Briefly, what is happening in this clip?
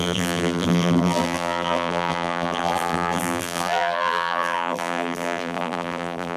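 Arena sound during a foil fencing bout: fencers' shoes thudding and squeaking on the piste, with voices and shouts echoing through a large hall.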